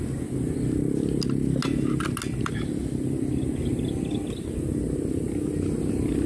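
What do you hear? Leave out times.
Steady low wind rumble on the microphone.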